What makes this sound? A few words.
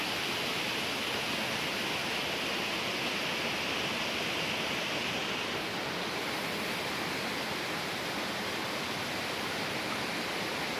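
stream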